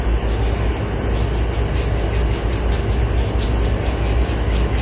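Cricket singing in one steady, unbroken high-pitched trill, with a low steady rumble beneath it.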